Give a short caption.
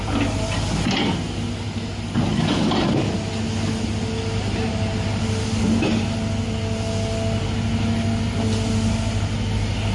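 Kobelco long-reach excavator's diesel engine running steadily beside a dump truck.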